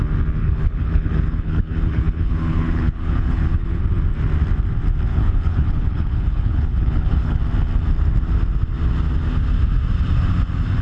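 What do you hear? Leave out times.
Bajaj Pulsar 200 single-cylinder four-stroke race bike engine, stock except for an aftermarket exhaust, at racing speed. Its note climbs and drops again and again through gear changes, over a constant rush of wind on the microphone.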